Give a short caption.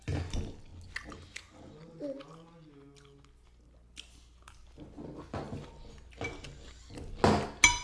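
Close-miked chewing and biting of a salad and chicken meal, with short sharp clicks of a utensil against the dish.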